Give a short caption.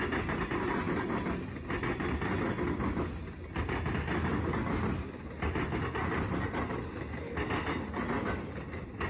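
Freight cars rolling past: tank cars, gondolas and empty intermodal well cars, their steel wheels clattering over the rail joints in a steady rhythm.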